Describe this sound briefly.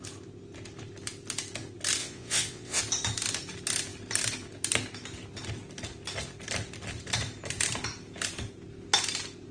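A long screwdriver turning the screw inside a Double Eagle UTR556 airsoft rifle's buffer tube, fastening the tube in place: a string of small, irregular metallic clicks and ticks.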